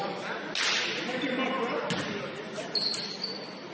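Sharp impacts from a basketball game ringing out in a large gym: one loud crack about a second in and a weaker one about two seconds in, over distant voices, with a brief high squeak about three seconds in.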